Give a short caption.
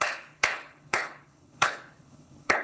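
Slow, scattered handclaps: about eight single claps that space out and trail off, a thin, half-hearted round of applause.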